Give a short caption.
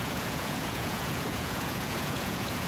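Highland river water flowing steadily over rocks, a continuous even rush.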